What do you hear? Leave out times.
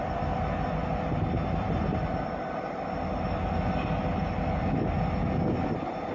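Two BNSF diesel-electric locomotives running as a slow freight train approaches, a steady engine drone with fixed tones.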